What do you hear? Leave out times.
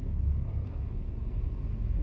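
Steady low rumble of a vehicle's engine and road noise heard from inside the cabin as it rolls slowly along.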